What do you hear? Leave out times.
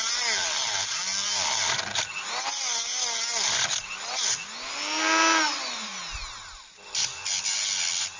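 Dremel rotary multitool with a cut-off disc grinding through aluminium cable, with a high hiss. The motor's whine rises and dips in pitch as the disc loads and frees in the cut.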